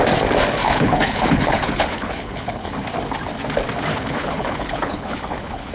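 Hoofbeats of several horses clip-clopping on a dirt street, thick and loud at first, then thinning out and fading as the horses slow.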